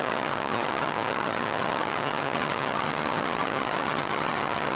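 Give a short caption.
Steady, even rushing noise with no distinct events, as of street traffic or wind across the microphone.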